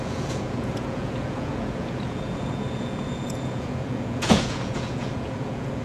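Steady low room hum with a few faint clicks, then a single sharp knock about four and a half seconds in.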